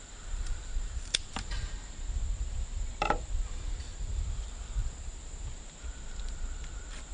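Steady high drone of insects, crickets or similar, with a few sharp clicks about one and a half seconds in and a short knock about three seconds in, over a low rumble.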